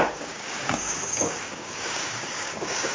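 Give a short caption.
Kittens meowing while they play, with scattered knocks and scuffling on the cat tree.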